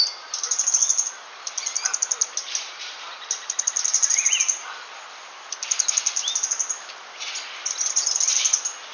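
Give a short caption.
Fire-breasted flowerpecker singing.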